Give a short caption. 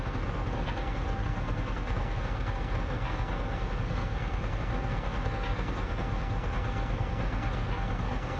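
A concrete mixer truck and a Putzmeister trailer concrete pump running together while concrete is pumped, a loud, steady machinery din.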